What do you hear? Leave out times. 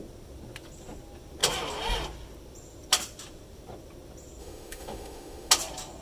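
Lexus IS300 with a flat battery failing to start.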